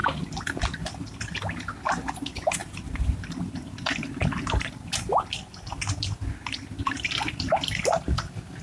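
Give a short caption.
A group of pond fish feeding at the water surface, their mouths slurping and smacking at the water in a steady, irregular patter of small wet pops and clicks.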